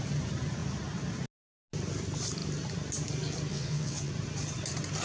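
Steady low rumble like a running motor vehicle engine. The sound drops out completely for a moment about one and a half seconds in, and a few short high ticks come near the end.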